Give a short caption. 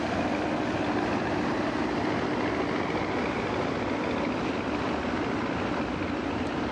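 Large patrol vessel's engines and machinery running with a steady drone and a faint hum in it as the ship comes alongside to berth.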